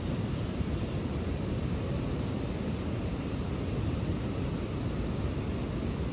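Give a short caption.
Water discharging through open dam spillway gates, a steady, deep rush of churning white water.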